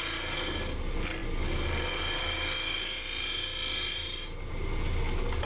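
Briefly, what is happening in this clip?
A wood lathe spins a maple burl box blank while a hollowing tool cuts inside it. The cutting noise comes in several passes, each broken by a brief pause, over the lathe's low hum.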